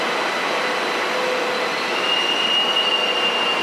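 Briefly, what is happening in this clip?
Siemens SD-400 light rail train running into an underground station.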